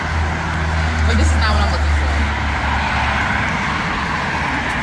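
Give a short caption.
Road traffic.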